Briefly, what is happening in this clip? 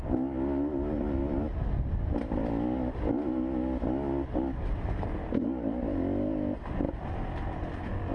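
2013 Beta 250RR two-stroke dirt bike engine being ridden hard, revving up and falling back over and over as the throttle is worked, with occasional short knocks.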